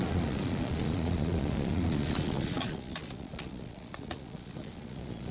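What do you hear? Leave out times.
Two metal spatulas scraping and clacking on a large flat steel hot plate as a big batch of pad thai noodles is stir-fried and tossed, over a steady sizzle of frying.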